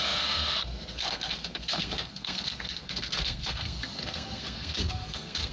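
A heat gun's blower runs steadily and cuts off just under a second in. It is followed by irregular crackling and scraping clicks as the T-top panel is worked by hand in a cardboard box.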